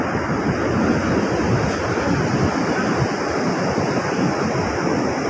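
Steady, even noise of ocean surf breaking on a beach. The sound cuts out for an instant near the end, then resumes.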